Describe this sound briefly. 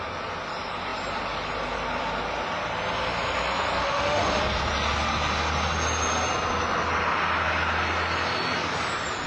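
Heavy tipper trucks towing trailers driving through a roundabout: loud, continuous engine and tyre noise with some rising and falling pitch.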